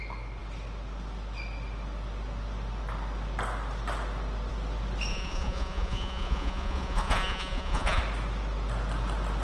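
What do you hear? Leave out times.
Table tennis ball struck back and forth by rackets and bouncing on the table in two rallies, a quick run of sharp clicking pings each time, with scattered single bounces between points. A steady low hum runs underneath.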